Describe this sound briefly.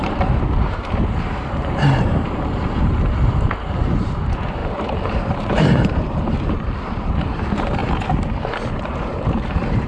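Wind buffeting the microphone, a steady low rumble broken by scattered sharp clicks and knocks.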